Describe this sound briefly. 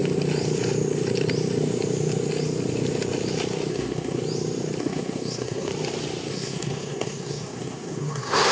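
A steady engine hum that fades slowly, under repeated short high chirps.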